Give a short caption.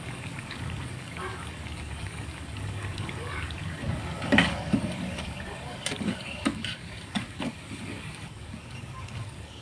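Corn fritters deep-frying in hot oil: a steady bubbling sizzle.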